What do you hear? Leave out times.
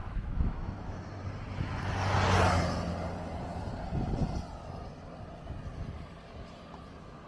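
Road traffic passing close by: motorcycles and a van go past one after another. Each one swells and fades, about five passes in all.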